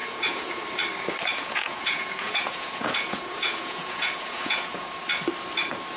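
A clock ticking steadily, a little under twice a second, with a few irregular louder taps and rustles from puppies scuffling on a puppy pad.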